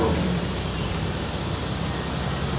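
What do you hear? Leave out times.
City bus with a CAT C7 diesel and a very loud ZF six-speed automatic gearbox, pulling away.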